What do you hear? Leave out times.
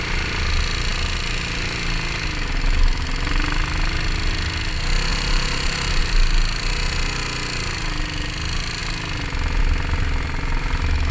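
Kawasaki KLR dual-sport motorcycle's single-cylinder engine running while riding on a gravel road, its pitch wavering with the throttle, under heavy wind buffeting on the microphone.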